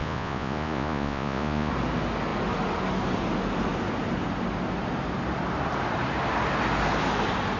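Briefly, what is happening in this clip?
Road traffic on a busy multi-lane city street: a steady wash of cars and buses. Two vehicles pass close and louder.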